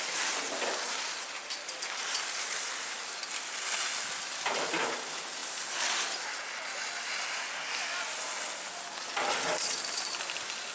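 Skis scraping and hissing over packed snow on a ski slope, a steady hiss with a few louder swells, mixed with indistinct voices. A sharp knock sounds just before the end.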